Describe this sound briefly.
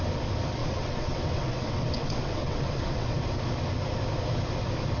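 Loud, steady hiss of broad noise.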